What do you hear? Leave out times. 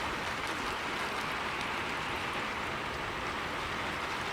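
Calm, steady rain ambience, soft and even, with faint scattered drop ticks.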